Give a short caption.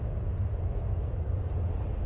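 Steady low outdoor rumble, even throughout.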